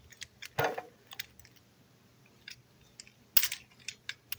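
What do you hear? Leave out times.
Small scattered clicks and taps of plastic and metal parts of a toy train engine being handled and unscrewed with a screwdriver.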